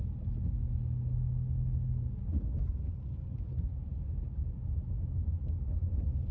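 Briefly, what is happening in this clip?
Car cabin noise while driving on a rain-wet road: a steady low rumble of engine and tyres.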